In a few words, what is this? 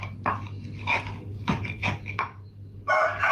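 rooster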